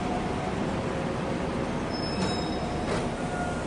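Metro train running: a steady rumble with faint thin whines and a couple of sharp clicks past halfway.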